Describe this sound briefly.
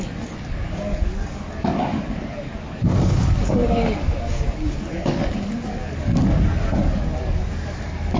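Padel rally.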